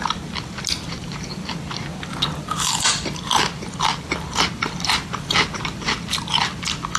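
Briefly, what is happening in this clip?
Close-miked chewing and biting of crunchy food, with irregular crisp crunches and mouth sounds.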